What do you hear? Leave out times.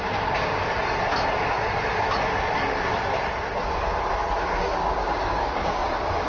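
Passenger train running along the rails: a steady, loud rumble with the clickety-clack of the wheels over the rail joints.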